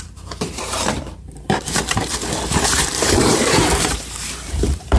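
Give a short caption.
Cardboard packaging being handled and pulled apart: an irregular run of rustling, scraping and crinkling, with scattered knocks.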